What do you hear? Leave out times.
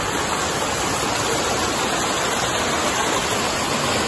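A small waterfall splashing down over rock ledges: a steady, even rush of falling water.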